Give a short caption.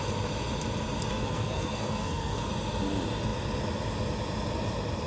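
Cat 568 forest machine's diesel engine running steadily while it works close by.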